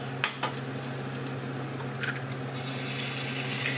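Sliced sausages sizzling in a frying pan on a gas stove, a steady hiss with a low hum underneath, broken by a few sharp clicks and taps against the pan.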